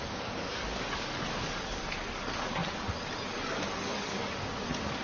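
Outdoor ambience in an African rainforest clearing: a steady high-pitched insect drone over a soft background hiss, with a few faint clicks. No elephant calls are heard.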